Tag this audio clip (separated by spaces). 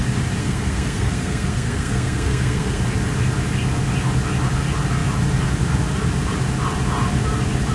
laguna ambience air-conditioning venice drone boat machinery noise field-recording birds night city